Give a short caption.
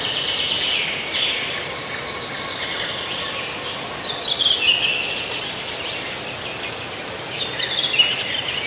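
Birds chirping and singing in repeated trilled and falling phrases over a steady rushing background.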